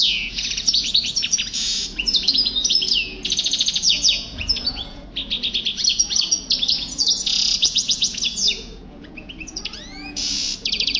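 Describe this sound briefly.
European goldfinch singing.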